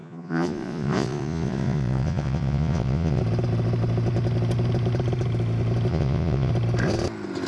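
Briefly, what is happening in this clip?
Yamaha Banshee 350's two-stroke twin engine revving hard.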